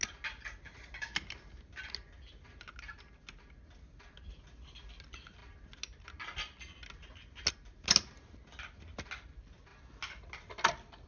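Snap-together plastic toy front loader being handled: scattered light clicks and knocks of hard plastic parts, with two louder knocks about seven and a half seconds in.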